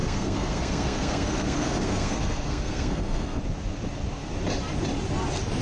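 Vande Bharat Express electric multiple unit passing at close range: steady, loud rumble of its wheels on the rails, with a few sharp clacks near the end as the last car goes by.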